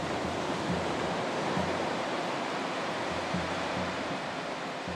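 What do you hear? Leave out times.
Steady rushing noise of surf washing onto a sandy beach, with soft low bumps here and there.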